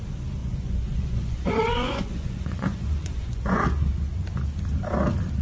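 Newborn kitten mewing: three short cries, about one and a half, three and a half and five seconds in, over a faint steady low purr.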